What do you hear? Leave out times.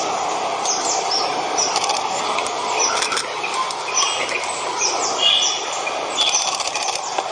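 Rainforest birds chirping: many short, high chirps repeating throughout over a steady background of forest noise.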